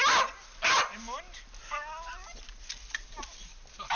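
A dog barking twice, loud and close, within the first second.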